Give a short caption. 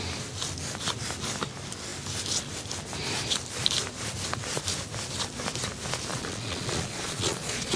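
Knife cutting and peeling the thin membrane off raw lamb: faint scraping and tearing with many small clicks.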